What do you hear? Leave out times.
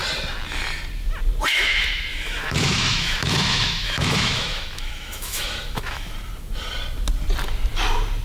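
Basketball bouncing on a hardwood gym floor in short sets of two or three dribbles, each thud echoing in the large hall.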